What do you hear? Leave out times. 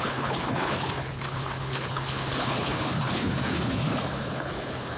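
Small waves lapping at the shoreline, a steady wash of water with wind on the microphone.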